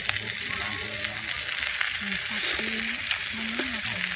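A steady hiss with faint crackling and a few sharp clicks, one of them near the start.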